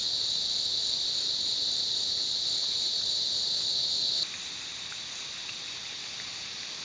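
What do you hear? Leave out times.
Steady high-pitched chirring of forest insects.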